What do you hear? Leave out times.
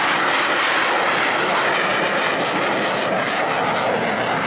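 Jet noise of a Mitsubishi F-2 fighter's single F110 turbofan in flight, loud and steady.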